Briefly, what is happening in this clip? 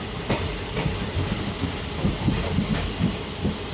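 Passenger train heard from aboard a coach as it pulls out and gathers speed.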